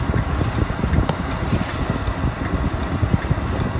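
Hurricane wind and driving rain, the gusts buffeting the microphone in a loud, uneven low rumble over a steady hiss.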